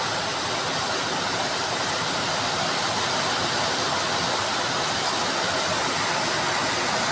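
Steady rain falling on a corrugated metal roof, an even hiss with no let-up.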